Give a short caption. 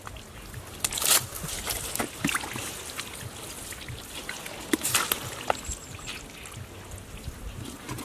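Irregular splashing and sloshing of shallow muddy water as hands and bare feet work through the mud, with trickling in between and a few sharper splashes.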